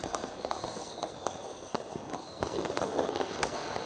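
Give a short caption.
New Year's Eve fireworks: a continuous din of many distant bangs and crackling rockets and firecrackers.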